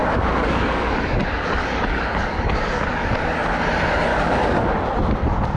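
A motor vehicle passing close by: its engine and tyre noise swells for about five seconds and then fades. A runner's regular footsteps can be heard again near the end.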